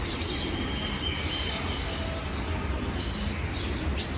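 Outdoor ambience: a few faint, short bird chirps over a steady low rumble.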